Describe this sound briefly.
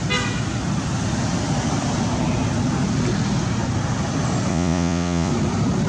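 Steady low rumble of motor vehicle traffic.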